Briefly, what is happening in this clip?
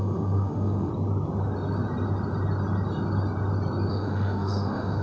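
Steady low cooking noise from a pan of browned onions and spices with added liquid on a stove burner, with a low hum underneath.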